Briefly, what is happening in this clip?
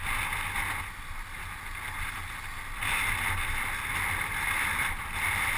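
Steady rush of wind on the microphone of a camera riding with a road bike at racing speed, mixed with road noise.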